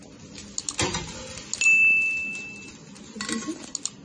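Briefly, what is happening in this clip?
Sharp metallic clinks and scrapes of a steel spatula as a crisp dosa is lifted off an iron tawa and laid on a plate.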